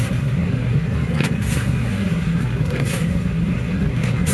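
Pokémon trading cards being flipped through one by one in the hand: faint, soft slides of card over card about once a second, over a steady low hum.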